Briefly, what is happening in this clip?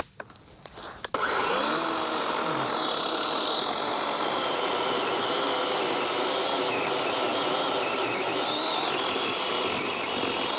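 DeWalt DCCS620 12-inch 20V brushless battery chainsaw cutting through a fallen log. The motor and chain run steadily, and their pitch dips briefly a few times as the chain loads up in the wood.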